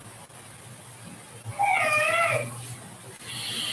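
A cat meowing once, a single call just under a second long about halfway through.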